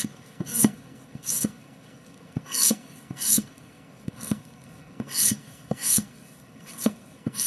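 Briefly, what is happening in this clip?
Plastic scratcher scraping the coating off a scratch-off lottery ticket.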